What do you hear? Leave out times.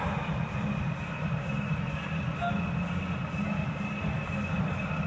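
Steady low rumble with a constant high whine of indoor gym background noise, typical of exercise machines or ventilation running.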